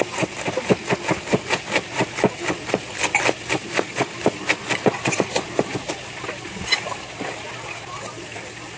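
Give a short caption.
Kitchen knife shredding cabbage on a cutting board.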